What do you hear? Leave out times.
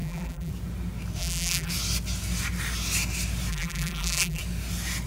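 Wide flat bristle paintbrush dragged back and forth through wet paint on notebook paper.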